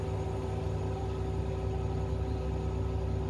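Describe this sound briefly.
Boat engine running steadily, a droning hum with several steady tones that slowly grows louder.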